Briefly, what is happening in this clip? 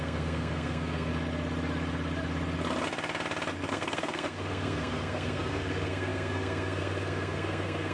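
Touring motorcycle's V-twin engine running hard in gear on a chassis dyno during a power run.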